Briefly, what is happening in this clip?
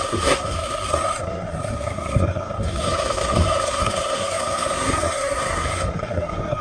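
Electric wood lathe running with a steady hum while a hand-held gouge cuts the spinning wooden bowl, making a hiss of shavings in several bursts.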